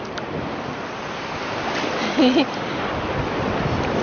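Small sea waves washing and lapping around the camera at the waterline, a steady wash of water.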